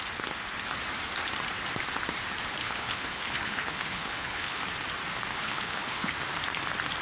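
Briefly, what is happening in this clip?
Heavy rain falling steadily, with many individual drops ticking sharply close by.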